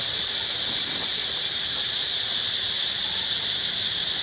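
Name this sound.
insects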